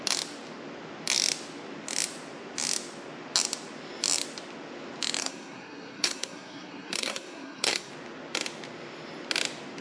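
Plastic zip tie being pulled tight through its ratchet head in a dozen or so short tugs, each one a brief ratcheting zip.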